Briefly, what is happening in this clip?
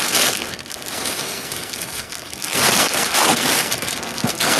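Crinkly wrapping being crumpled and pushed into a tote bag by hand, rustling in a few bursts.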